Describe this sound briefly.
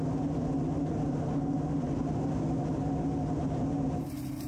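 Oxbo 9630 sweet corn harvester running as it picks, a steady engine drone with machinery noise. The level and pitch jump abruptly several times.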